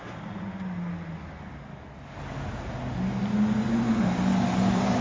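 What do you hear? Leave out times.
Ferrari sports car engines, a 458 Italia's V8 among them, accelerating hard past in several separate passes. The engine note climbs in pitch and drops back again and again as the cars change up through the gears.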